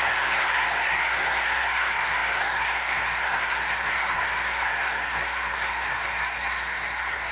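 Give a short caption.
Audience applauding.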